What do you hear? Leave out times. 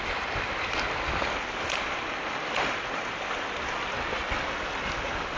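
Shallow river running over stones, a steady rush of water.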